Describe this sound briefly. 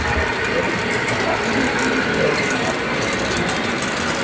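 Steady background noise with faint, indistinct voices.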